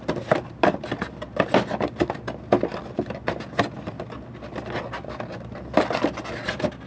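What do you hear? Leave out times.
Foil trading-card pack wrappers crinkling and tearing as the packs are handled, with sharp clicks and taps as they are set down.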